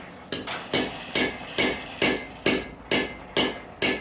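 Blacksmith's hand hammer striking the end of a hot steel rod stood upright on the anvil, about ten steady blows a little over two a second, each with a short metallic ring. This is upsetting: driving the hot end back into itself to make it thicker.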